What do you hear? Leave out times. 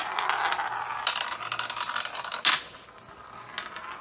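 A marble rolling through a homemade marble run of wooden and plastic tracks: a rolling hiss broken by sharp clicks and knocks as it drops from one section to the next.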